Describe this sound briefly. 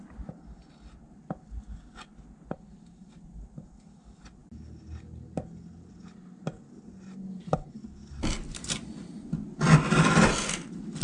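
Hook knife cutting into basswood.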